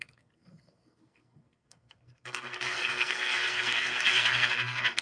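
Cordless drill-driver motor whirring steadily for about three seconds as it drives a small screw into a plywood box to fasten its closure hardware; it starts about halfway through and stops abruptly just before the end, after a few faint clicks.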